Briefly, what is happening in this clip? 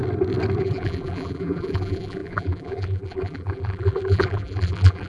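Steady low drone of a small vehicle rolling over asphalt, with rattles and scattered knocks.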